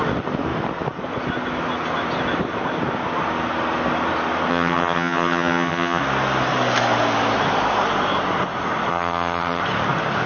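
A steady engine drone over a wash of outdoor noise. The engine's pitch slides slowly down about six and a half to seven and a half seconds in.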